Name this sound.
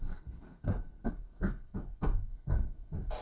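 footsteps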